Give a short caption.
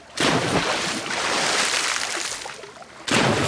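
Ocean surf: waves breaking on a sandy shore, about ten in a row.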